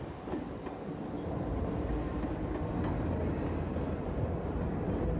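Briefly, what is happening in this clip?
Enoshima Electric Railway (Enoden) train running over a street level crossing.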